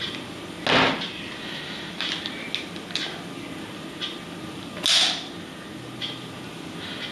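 Two sharp metallic clacks, one about half a second in and one about four and a half seconds in, with lighter handling clicks between them. The later clack is a steel knife snapping onto a strong magnet-fishing magnet.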